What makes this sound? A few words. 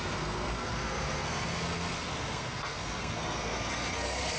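street traffic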